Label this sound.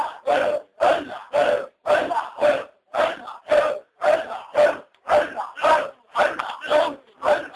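chanting crowd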